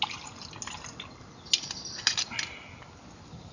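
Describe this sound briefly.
A few light clinks and knocks of small hard objects.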